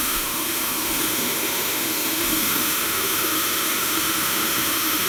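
Water running steadily from a tap into a sink, as hands are washed.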